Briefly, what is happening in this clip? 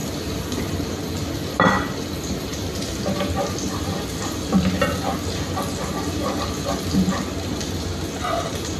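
Food sizzling in a metal pot while a utensil stirs it, clinking and scraping against the pot.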